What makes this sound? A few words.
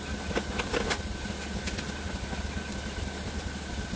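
machine hum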